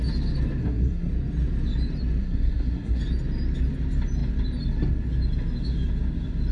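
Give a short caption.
Heavy diesel earthmoving machinery running steadily, led by a Shantui crawler bulldozer's engine with the clatter and squeal of its steel tracks.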